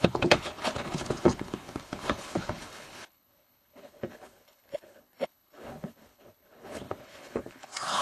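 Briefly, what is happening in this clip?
Clicks and knocks of a plastic milk-carton cap being screwed shut and the carton handled on cardboard.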